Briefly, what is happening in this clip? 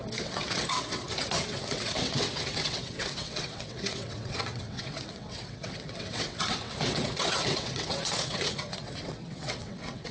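Armoured combatants' weapons clanking against steel plate armour and a buckler in bursts.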